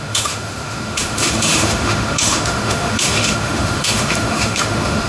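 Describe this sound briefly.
Close-up mouth sounds of a man chewing a pork chop meal.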